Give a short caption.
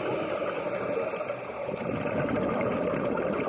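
Scuba diver breathing through a regulator underwater.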